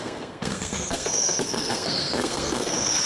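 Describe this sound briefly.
Aerial fireworks going off in rapid succession: loud, dense crackling and popping of bursting shells.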